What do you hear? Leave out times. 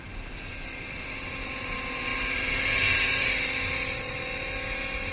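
T-Rex 250 electric RC helicopter flying.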